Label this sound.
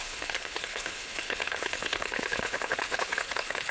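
frying pan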